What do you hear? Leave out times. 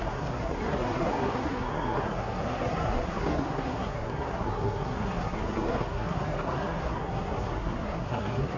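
Wind buffeting the microphone over surf and choppy inlet waves, with boat engines running beneath.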